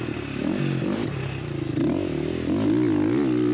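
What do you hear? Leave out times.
Motocross bike engine heard up close from the bike, revving hard and easing off over and over, its pitch climbing and dropping repeatedly as the throttle opens and closes.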